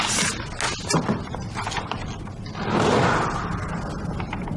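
A few light clicks and taps, then about three seconds in a heavy door clunks loudly as it is pushed open, its sound dying away slowly in the large, echoing hall.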